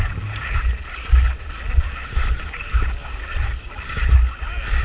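Wind buffeting the microphone in uneven low gusts, several a second, with a steady hiss of wind higher up.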